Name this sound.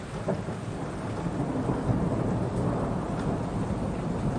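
rain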